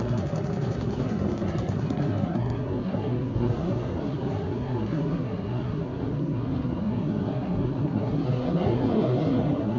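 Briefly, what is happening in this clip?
Steady running noise of a Tokaido Shinkansen at speed, heard inside the passenger cabin.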